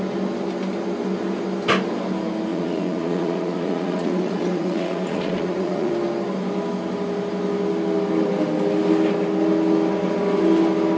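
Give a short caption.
Liebherr crane's engine and hydraulics running steadily, heard from inside the operator's cab while lifting a 50,000 lb steel coil. The drone's tones step up and down a few times as the controls are worked.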